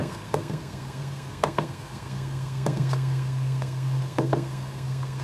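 Buttons on a handheld mini oscilloscope's keypad being pressed, giving short clicks, mostly in close pairs, about every second or so. A low steady hum runs underneath and grows louder about halfway through.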